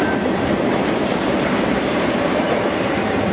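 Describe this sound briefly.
A BNSF freight train's cars rolling past: a steady rumble with the clickety-clack of wheels over the rail joints.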